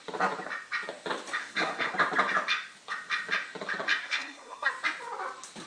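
Domestic ducks quacking softly back and forth, a steady run of short calls about one or two a second.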